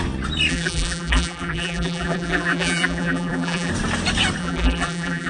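Caged broiler chickens clucking and calling, with short squawks scattered through, over a steady low hum.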